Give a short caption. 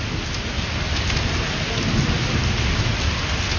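Torrential monsoon rain pouring down steadily, sheeting off a roof edge and splashing onto the plants below.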